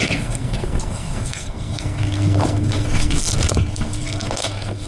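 Handling noise: a few sharp clicks and a short rustling burst, over a faint steady hum.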